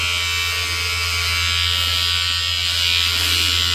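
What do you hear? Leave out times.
Small cordless pet hair clipper running steadily as it trims the fur on a dog's paw pads.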